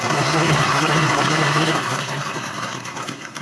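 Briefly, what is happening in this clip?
Domestic sewing machine stitching a seam: a few clicks.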